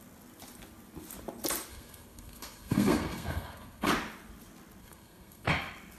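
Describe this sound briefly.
A few separate knocks and rattles.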